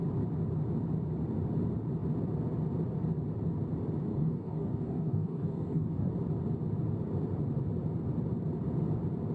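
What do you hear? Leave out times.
Steady cabin noise inside an Airbus A350-900 in flight: the even, low rumble of its Rolls-Royce Trent XWB engines and the airflow past the fuselage, with a constant low hum.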